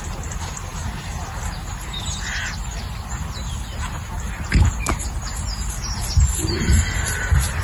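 Wind rumbling on the microphone, with a few short bird calls and several dull thumps from about four and a half seconds in.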